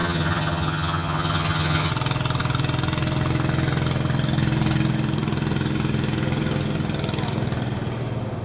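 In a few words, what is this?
boat engine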